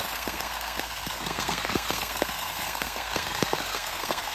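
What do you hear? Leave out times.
Battery-powered electric olive harvester on a pole, its motor humming steadily under rapid, irregular clicking and rattling as its spinning tines beat through the olive branches to knock the olives loose.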